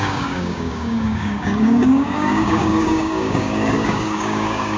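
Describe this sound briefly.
Turbocharged Lexus IS200 doing a burnout.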